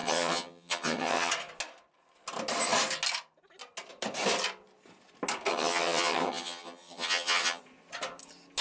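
Short bursts of metallic clinking and rattling, about six of them with pauses in between: tools and loose hardware being handled around the cab's gas tank.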